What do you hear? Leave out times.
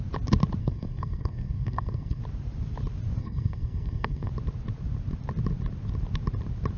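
Sped-up footsteps on a dirt trail, a quick, irregular run of clicks and knocks over a steady low rumble.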